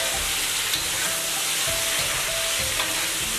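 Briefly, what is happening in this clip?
Duck pieces sizzling in hot oil in a wok, stirred and tossed with a spatula, with scattered light clicks and scrapes of the spatula against the wok.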